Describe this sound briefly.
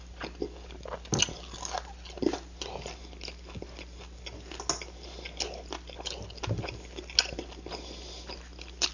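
Close-miked chewing and biting of crispy fried chicken wings.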